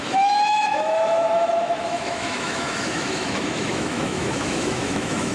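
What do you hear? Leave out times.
Steam-hauled passenger train running along the line, heard from the carriage window.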